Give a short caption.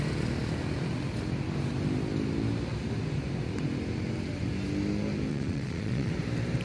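Motorcycle and car traffic on a city street: a steady low rumble of engines, with engine notes rising and falling as vehicles pass.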